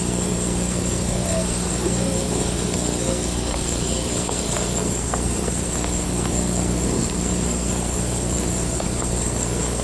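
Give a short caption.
Steady chorus of insects, a high pulsing trill that runs on without a break, over a low steady hum.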